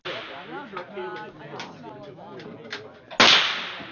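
A single rifle shot about three and a half seconds in, sharp and loud, with a short decaying echo. Faint talking comes before it.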